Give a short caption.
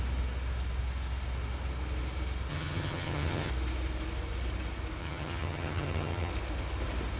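Open-air rumble with a vehicle passing.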